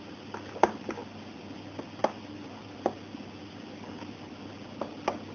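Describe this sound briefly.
A silicone spatula spreading thick batter in a square aluminium cake pan, knocking against the metal sides in scattered sharp clicks over a steady background hum.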